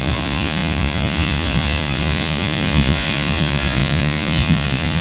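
Intermodal freight train's container and trailer cars rolling past: a steady low rumble of steel wheels on rail.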